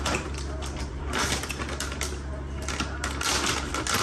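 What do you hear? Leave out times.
Plastic candy bags and wrappers crinkling and rustling as candy is handled and sorted.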